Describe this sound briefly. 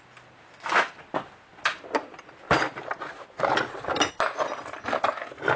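Metal engine parts clattering and clinking as they are rummaged through in a plastic parts bin: a quick run of sharp knocks and clinks.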